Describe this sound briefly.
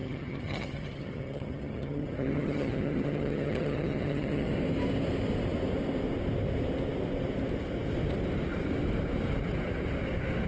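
Motorcycle riding at low speed, its engine running under a steady wind rumble on the microphone.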